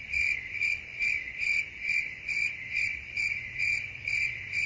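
Even, rhythmic high chirping like a cricket's, a little over two chirps a second, over a faint steady low hum.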